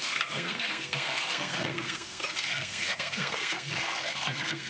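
Onions and masala powder frying in oil in a large metal cooking pot: a steady sizzle, with irregular scrapes of a long metal ladle stirring against the pot.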